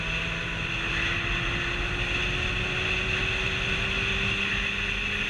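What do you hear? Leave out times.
Sport motorcycle riding at road speed: the engine runs steadily under a constant rush of wind noise over a helmet-mounted microphone.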